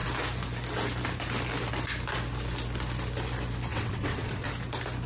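Plastic snack-bag wrapper crinkling as hands pull it open, a busy run of short crackles.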